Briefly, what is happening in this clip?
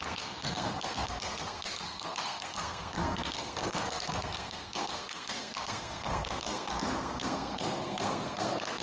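Two tap dancers' metal-plated tap shoes striking a wooden stage floor: a dense, fast run of sharp taps, some struck harder than others.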